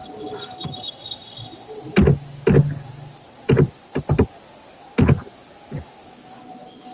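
A handful of sharp knocks and thumps, irregularly spaced, with a short low hum under the first two.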